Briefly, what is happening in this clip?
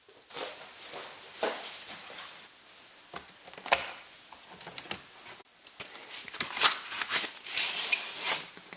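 Handling noises as a suitcase record player is unpacked and opened.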